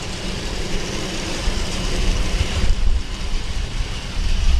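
Toy express steam locomotives running along plastic track: a steady whirring rattle of small motors and wheels over a low rumble.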